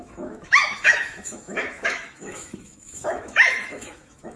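A dog barking: a string of short, high-pitched barks with brief gaps between them.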